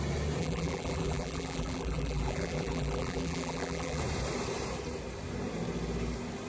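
Off-road 4x4's engine running under load as it crawls through deep mud, the note easing off about four and a half seconds in and picking up again near the end.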